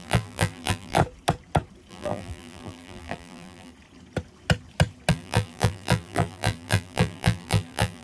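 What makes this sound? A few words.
machete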